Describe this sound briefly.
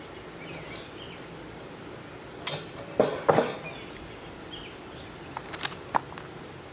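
Knocks and clanks of metal cooker parts being handled while an outdoor propane cooker stand is put together.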